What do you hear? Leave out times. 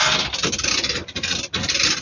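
A lever chain hoist (come-along) being ratcheted and tensioned on steel chain.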